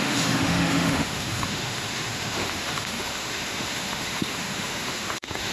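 Heavy storm rain falling steadily, a constant hiss of rain on the ground. The sound breaks off for an instant about five seconds in, then the rain continues.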